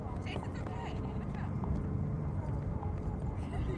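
Outdoor ambience on a camcorder microphone: a steady low rumble with faint, distant voices.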